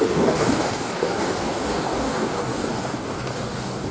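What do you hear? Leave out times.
Choppy sea water washing and lapping, with wind gusting on the microphone in a few louder swells.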